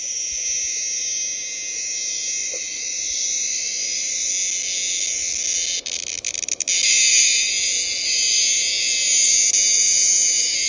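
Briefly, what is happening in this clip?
A cicada singing.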